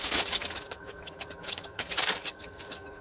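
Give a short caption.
Thin plastic wrapper crinkling and tearing as a Miniverse capsule's packaging is pulled open by hand, in a few spells of sharp crackling with quiet pauses between.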